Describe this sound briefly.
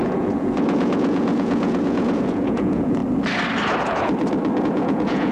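Battle sounds: rapid, dense gunfire crackling without pause.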